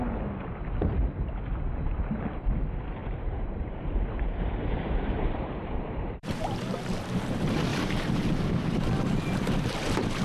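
Wind buffeting the microphone on a whale-watching boat at sea, over a steady rush of engine and water noise, with a brief knock about half a second in. About two-thirds through the sound cuts abruptly to a brighter, clearer recording of the same wind and boat noise.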